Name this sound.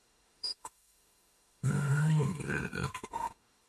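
human voice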